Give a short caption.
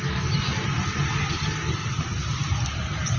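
Steady outdoor background noise: a continuous low rumble with a thin, steady high hiss above it, and no distinct events.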